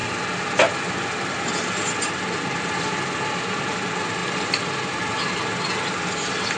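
Steel spoon stirring cornflour and water in a plastic bowl: one sharp clink about half a second in, then a few faint ticks, over a steady low hum.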